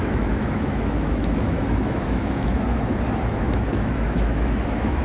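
Steady low rumbling street noise of the kind passing traffic makes, with a few faint clicks.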